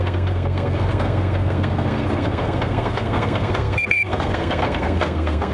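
A King Tiger tank's Maybach HL 230 V-12 engine running at low revs with a steady low hum as the tank moves slowly, its steel tracks clattering. A brief high-pitched tone sounds twice in quick succession about three and a half seconds in.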